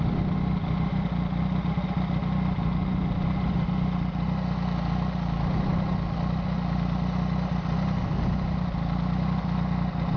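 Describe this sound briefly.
Yamaha MT-09's three-cylinder engine idling steadily through a replica Akrapovic exhaust.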